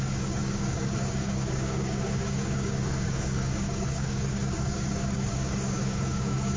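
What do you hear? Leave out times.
Westland Wasp helicopter in cruising flight, heard from inside the cockpit: the Rolls-Royce Nimbus turboshaft and rotors run steadily, a low, even hum topped by a constant high turbine whine.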